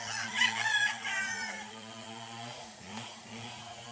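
Rooster crowing once, a pitched call lasting about a second and a half, over a steady background hum.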